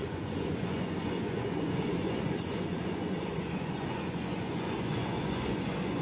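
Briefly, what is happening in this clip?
RORO freight train of flat wagons loaded with lorries rolling past close by: a steady rumble and clatter of wagon wheels on the rails, with brief high wheel squeals now and then.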